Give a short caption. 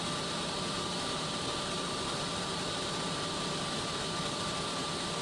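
Cockpit noise of an NH90 (Hkp 14) twin-turbine helicopter in cruising flight: a steady, loud rush of turbine and rotor noise with a constant whine held at one pitch.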